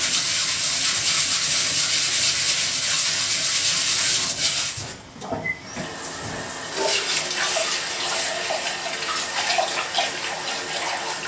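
Kitchen tap running into a stainless steel bowl of rice, turned off about five seconds in. After that, hands swish and rub the rice in the water for the first rinse, with small clicks of grains against the bowl.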